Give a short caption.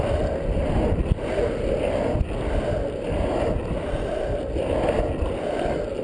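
Longboard wheels rolling on rough asphalt: a continuous rumble that swells and dips slightly as the board's speed changes.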